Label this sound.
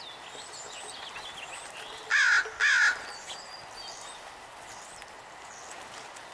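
jay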